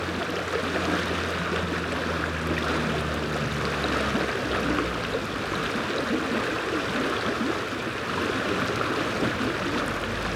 Roth an der Our, Deutschland - Bettel, border river Our
Am Grenzfluß Our der nach einer regnerischen Nacht gut gefüllt und aufgewühlt hier gut knietief Wasser führt. Das Geräusch des fließenden Wassers. Im Hintergrund das sonore Brummen von Fahrzeugen auf der nahe liegenden Bundesstraße.
At the border river Our. After a rainy night the river is well filled with water and here about knee deep. The sound of the troubled water. In the background the sonorous hum of traffic at the main street.
7 August, 13:15